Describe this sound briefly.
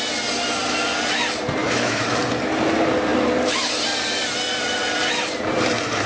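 Wheeled forestry harvester at work.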